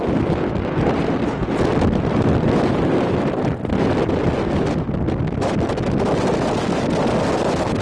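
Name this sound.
missile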